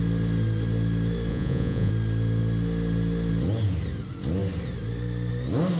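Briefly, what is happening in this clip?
BMW K1300R's inline-four engine running through an Arrow aftermarket silencer.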